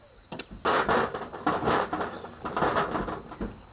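Heavy metal parts of a scrapped refrigerant compressor being handled: its copper-wound motor stator and cast casing knock and scrape as they are pulled apart. A clunk about half a second in, then a loud knock and a couple of seconds of clattering and scraping, with a few single knocks near the end.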